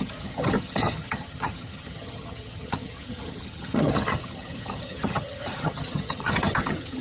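Handling noise from Christmas ornament boxes being moved and opened: scattered knocks, clicks and rustles, with the loudest thump about four seconds in and a quick run of clicks near the end.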